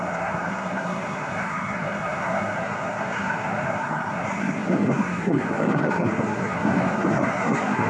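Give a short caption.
Diesel engine of a JCB Fastrac 7230 tractor (a Cummins six-cylinder) hauling a loaded sugar beet trailer beside a running beet harvester, growing steadily louder as it comes close.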